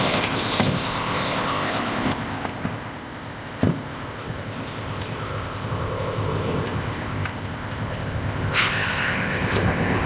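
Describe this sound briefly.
Old articulated tram running slowly round a curve toward the listener over steady city traffic noise.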